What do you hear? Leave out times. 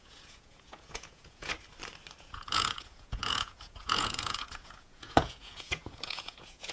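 Paper rustling and crinkling as paper cutouts and a paper lace doily are handled and pressed onto a journal page, with many small taps and clicks.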